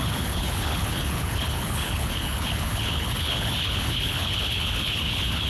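Outdoor ambience: a steady high-pitched insect drone, swelling a little about halfway through, over a low rumble.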